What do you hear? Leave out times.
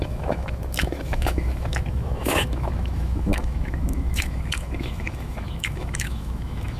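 A person biting into and chewing a cheesy chicken taco with jalapeño close to the microphone: a steady run of short mouth clicks and bites.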